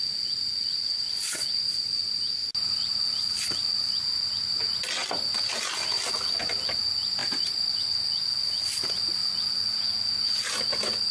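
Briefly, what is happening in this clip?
A steady high-pitched insect buzz, like a cicada or cricket chorus, runs throughout. Over it come scattered knocks and scrapes of a steel shovel working wet mortar in a wheelbarrow and trench.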